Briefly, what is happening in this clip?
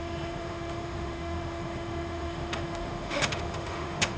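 HP Color LaserJet M277n laser printer running its colour calibration cycle: a steady motor hum.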